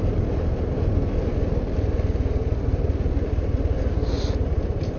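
Motorcycle engine running steadily while riding along, with road noise. A short burst of hiss a little over four seconds in.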